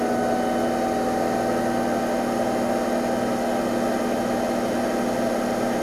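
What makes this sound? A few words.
metal lathe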